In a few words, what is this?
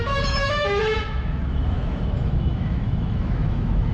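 vehicle horn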